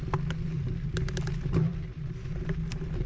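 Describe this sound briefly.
Steady low rumble of wind buffeting the camera microphone as a Marin Mount Vision 8 mountain bike rolls along a dirt singletrack.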